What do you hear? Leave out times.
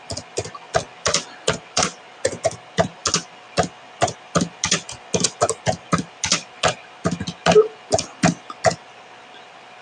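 Typing on a computer keyboard.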